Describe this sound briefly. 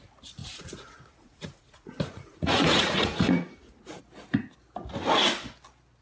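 Laminate flooring planks being laid by hand on a floor: irregular sharp knocks and clicks of the boards.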